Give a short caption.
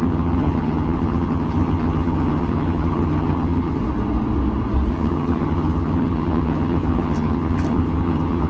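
Cabin noise inside an Airbus A220-100 taxiing after landing: a steady rumble from the Pratt & Whitney PW1500G geared turbofans at taxi power and the aircraft rolling.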